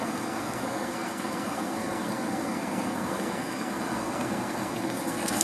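Water running into the tub of a Laundry Alternatives compact top-loading washing machine as it fills at the start of its wash cycle: a steady rush of water, growing louder near the end.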